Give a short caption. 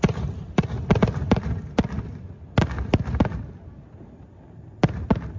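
Fireworks display.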